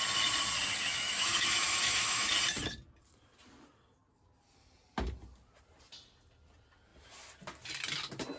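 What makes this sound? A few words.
drill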